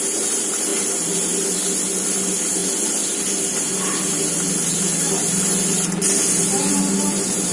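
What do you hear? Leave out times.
Steady hiss from a pressure cooker of dal heating on a gas stove.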